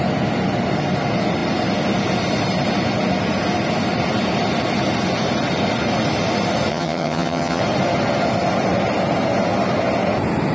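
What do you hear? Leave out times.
Boeing 737 jet engines running steadily at low taxi power, an even rushing drone with no rise or fall.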